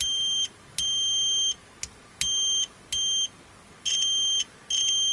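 Continuity buzzer of an Aneng A830L budget multimeter beeping as the probe tips are touched together and pulled apart: about seven high-pitched beeps of uneven length, each switching on and off abruptly as contact makes and breaks. The reviewer calls it the worst kind of buzzer, with a horrible squeaky sound.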